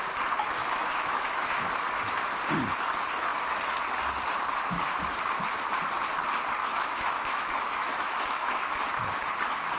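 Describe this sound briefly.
Audience applauding in a long, even round of clapping that holds steady throughout.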